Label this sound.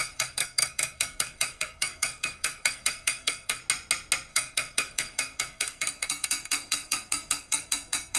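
dent hammer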